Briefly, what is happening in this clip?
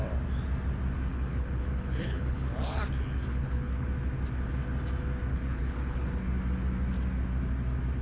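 Car ferry's engine running with a steady low drone, under a constant wash of wind and water noise as the boat moves through choppy water.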